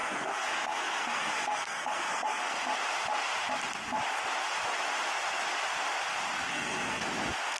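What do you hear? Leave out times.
Male northern elephant seal's threat call.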